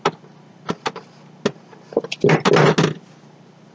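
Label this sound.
marker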